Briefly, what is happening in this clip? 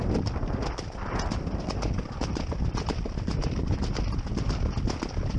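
A horse galloping on turf: rapid, regular hoofbeats from the ridden horse, heard close, over a low rumble of wind on the microphone.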